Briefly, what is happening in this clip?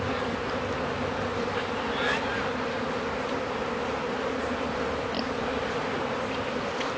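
Many honeybees buzzing in a steady drone over an opened hive, agitated and defensive from the inspection. A few light clicks come from the wooden frames being handled.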